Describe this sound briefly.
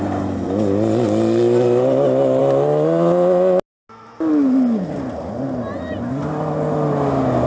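Off-road racing buggy engine running hard on a dirt stage.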